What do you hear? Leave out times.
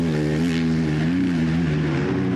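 Several motocross bikes racing, their engines revving up and down as the riders work through the corners, with pitches rising and falling over each other.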